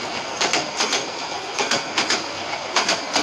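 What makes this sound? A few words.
train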